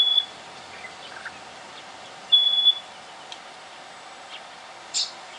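Black honeyeater calling: two long, high whistled notes, each held at one pitch, about two and a half seconds apart, then a short, higher sound near the end.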